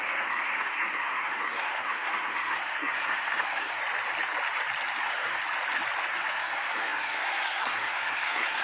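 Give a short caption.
Shallow mountain stream flowing over a stony bed.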